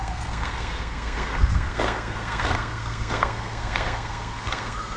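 A police siren wailing in a slow rise and fall: falling early on, then rising again to a peak near the end. Footsteps crunch on rubble and grit throughout.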